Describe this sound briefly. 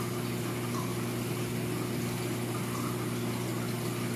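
Saltwater reef aquarium's pumps running, a steady low electric hum with a light gurgling and trickling of water.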